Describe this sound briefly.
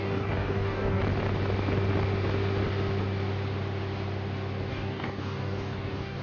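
Outboard motor running at speed on an inflatable boat, a steady drone.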